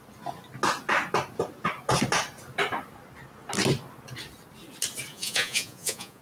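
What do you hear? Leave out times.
Trading-card pack wrappers crinkling and tearing as packs are opened and the cards are handled.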